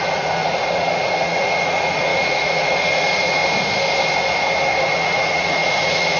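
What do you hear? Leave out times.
Jet airliner's turbofan engines running with a steady high whine over a broad rush.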